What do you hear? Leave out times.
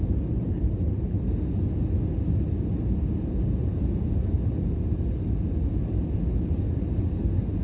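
Steady cabin noise inside an Airbus A320neo on descent: the Pratt & Whitney PW1100G geared turbofans and the airflow past the fuselage make an even, deep rumble that does not change.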